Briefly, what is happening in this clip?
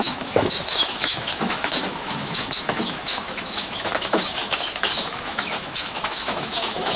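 Water dripping onto leaves in a wet garden.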